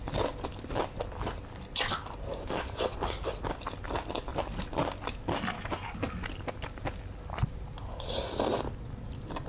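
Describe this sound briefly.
Close-up eating sounds of a person eating bakso meatball soup with noodles.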